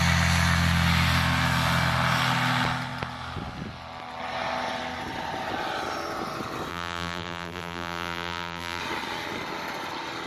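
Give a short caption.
Paramotor engine running during a powered paraglider takeoff.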